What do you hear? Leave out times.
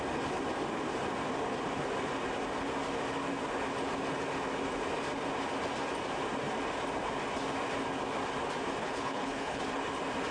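Tobu 5700-series electric train running at steady speed, heard from the driver's cab: a continuous even running noise with a couple of held tones.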